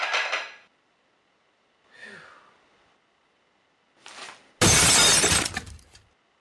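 Stacked plates rattling as the wobbling stack settles, dying away about half a second in; near the end a loud crash of a plate shattering, lasting about a second and a half.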